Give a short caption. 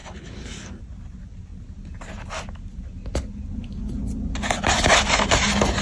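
Paper pages of a large-format album being handled: a hand sliding over the sheets and a page turned and pressed flat.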